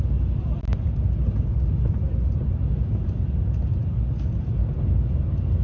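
Train cabin noise: a steady low rumble of the carriage running along the track, with a brief dropout about half a second in.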